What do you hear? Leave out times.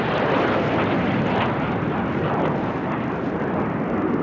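Two BAE Hawk jets passing low as they cross each other, their engines making a loud, steady jet rush.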